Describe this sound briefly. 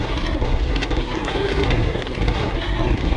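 Gravel bike tyres crunching and rattling over a loose gravel track, with wind buffeting the microphone as a deep rumble.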